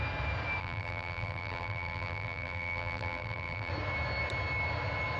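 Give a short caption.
Ilyushin Il-76's four Soloviev D-30KP turbofans running at a ground engine run-up.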